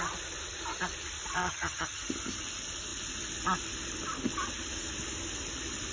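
Steady hiss of water spraying from a hose into a plastic tub, with ducks quacking in short calls now and then.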